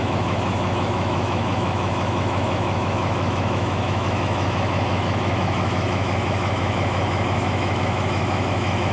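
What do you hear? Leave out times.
Alsthom AHK diesel-electric locomotive's engine idling close by: a loud, steady drone with a deep hum.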